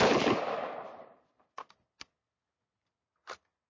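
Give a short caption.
Daniel Defense MK18 pistol with a 10.3-inch barrel firing steel-cased Tula .223 55-grain ammunition.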